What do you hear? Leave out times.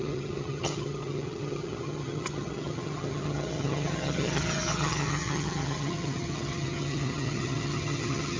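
Motor vehicle engine running steadily, like motorbike traffic.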